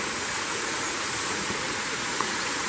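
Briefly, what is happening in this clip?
Insects keep up a steady high-pitched buzz over a constant rush of water from the stream in the ravine.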